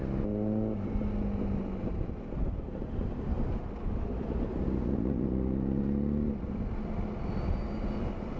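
Motorcycle engines running, with one engine note rising in pitch as it revs up from about four and a half to nearly six and a half seconds in. Wind noise on the riding microphone runs underneath.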